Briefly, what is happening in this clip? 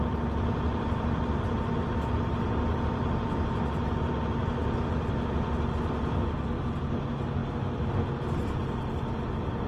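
Rear-mounted Leyland diesel engine of an Atlantean double-decker bus running under way, heard from the back seat above it, with road and body noise.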